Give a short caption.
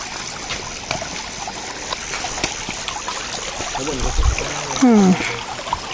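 Shallow forest stream trickling and running over rocks.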